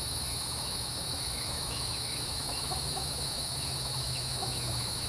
Shuishang Ln., Puli Township - A small village in the morning
A small village in the morning, Bird calls, Crowing sounds, Dogs barking
Zoom H2n MS+XY